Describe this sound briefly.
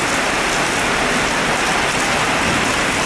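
Heavy rain pouring onto a paved street and pavement: a dense, steady hiss that never lets up.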